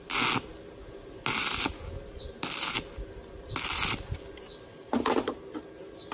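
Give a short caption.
Steel parts being handled and fitted together on a bench vise: scattered metal clicks and knocks.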